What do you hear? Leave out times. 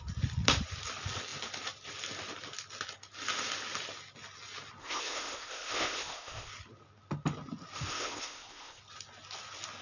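Plastic packaging and bubble wrap crinkling and rustling in irregular bursts while it is cut open with scissors, with occasional sharp snips.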